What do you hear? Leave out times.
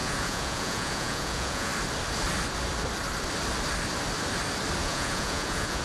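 Steady rush of wind over the onboard camera of a HobbyKing Skyfun flying wing in flight, mixed with the buzz of its electric motor and propeller.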